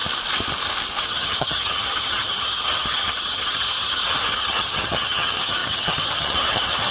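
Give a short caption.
Skis sliding over snow.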